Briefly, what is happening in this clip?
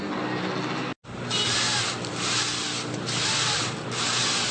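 Large sheets of printed uniform fabric rustling and swishing as they are handled and flipped.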